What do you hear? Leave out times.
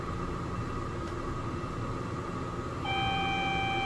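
Kobe Port Liner automated train standing at the platform, its onboard equipment giving a steady hum.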